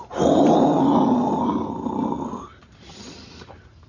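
A man blowing a long, hissing breath out through his mouth to make the sound of the wind, fading away after about two and a half seconds, then a short fainter puff.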